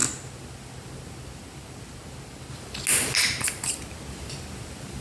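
Plastic lip gloss tube and cap being handled: two small clicks at the start, then a quick run of sharper clicks and taps about three seconds in.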